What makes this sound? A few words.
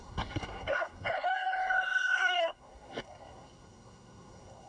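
rooster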